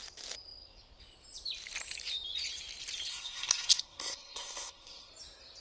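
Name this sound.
trowel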